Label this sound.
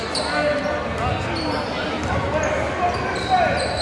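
basketball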